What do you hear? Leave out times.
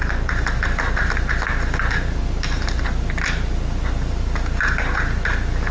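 A deck of tarot cards being shuffled by hand.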